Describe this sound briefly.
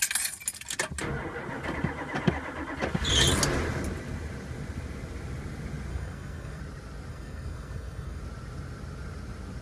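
Keys jangling in the ignition as the key is turned.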